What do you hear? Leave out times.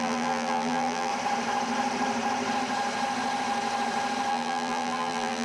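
Buffalo engine lathe, converted to CNC, boring a large metal part, its spindle drive running with a steady whine under the cut.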